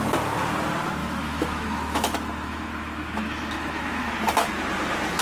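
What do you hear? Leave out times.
Several sharp plastic clicks as magnetic letters and the toy school desk's lid are handled, over a steady background hum.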